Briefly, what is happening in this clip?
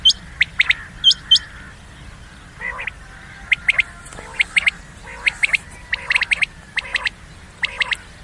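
Common quail calling: short, sharp, high call notes in quick groups of two or three, repeated over and over. This is a quail-call recording played as a lure for quail hunting.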